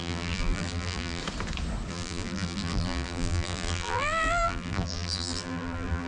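A tabby-and-white street cat gives a single meow about four seconds in. The meow rises in pitch, then wavers and stops after about two-thirds of a second.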